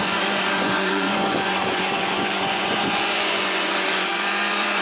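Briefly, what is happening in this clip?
A hand-held air tool used for stripping paint.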